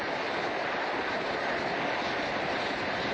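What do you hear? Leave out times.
Passenger train running at speed, heard from an open carriage window: a loud, steady rumble of wheels on rails as the train passes through an underground station.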